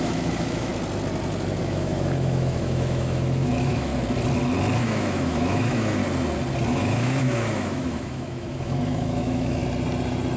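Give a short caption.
1973 Volvo 1800ES's four-cylinder engine running just after start-up, idling steadily.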